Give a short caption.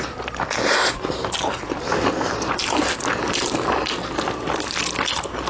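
Close-miked eating: wet chewing, mouth smacks and bites as chicken curry and rice are eaten by hand. There are many small clicks throughout.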